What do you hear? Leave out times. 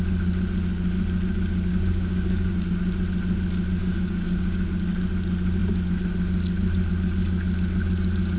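A small boat's motor running steadily with an even hum.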